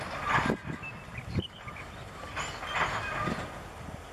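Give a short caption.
Freight wagons and a diesel-electric locomotive moving slowly during shunting, with irregular bursts of clanking and rattling from the wheels and couplings over a steady low rumble.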